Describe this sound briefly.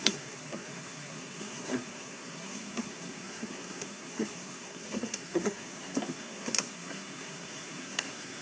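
Irregular small plastic clicks and taps, sometimes two or three together, from an opened Turnigy TGY-i6 radio transmitter being handled and probed, over a steady faint hiss.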